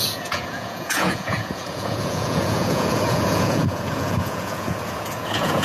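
Short diesel-hauled train of old wooden carriages rolling slowly: a steady low rumble broken by a few sharp metallic clanks.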